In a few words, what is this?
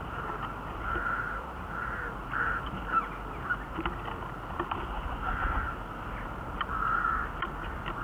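falcon chicks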